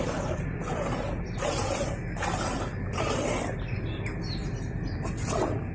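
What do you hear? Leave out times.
Cow being milked by hand into a steel pot.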